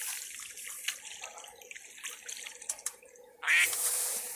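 A duck quacking twice near the end, two short loud calls close together.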